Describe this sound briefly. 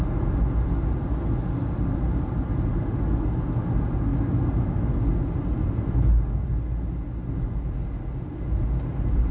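Steady low rumble of road and engine noise inside a moving car.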